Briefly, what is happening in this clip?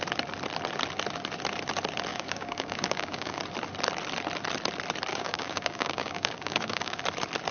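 Steady rain pattering.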